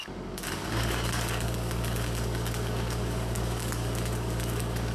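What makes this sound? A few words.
stick welding arc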